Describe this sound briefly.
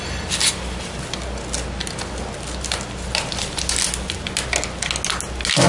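Knife cutting through a slab of soft homemade caramel on parchment paper: faint scattered ticks and paper crinkles.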